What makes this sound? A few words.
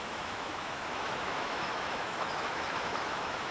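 water lapping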